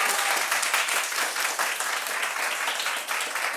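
A roomful of students applauding together, many quick hand claps overlapping in a steady patter.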